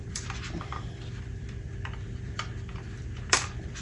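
A handful of small sharp clicks and taps as wire connectors are pushed onto the terminals of a freeze dryer's relay board, the loudest about three and a half seconds in, over a faint steady hum.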